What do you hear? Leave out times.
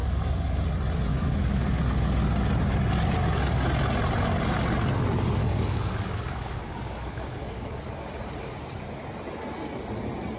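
Class 37 diesel locomotive 37884 thrashing as it approaches and passes.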